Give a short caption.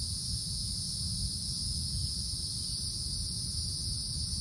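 Cicadas droning in a steady, unbroken high buzz, over a low background rumble.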